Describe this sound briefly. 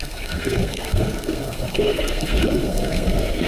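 Muffled underwater sloshing and bubbling of sea water around a submerged camera, irregular and shifting, with a few sharp knocks.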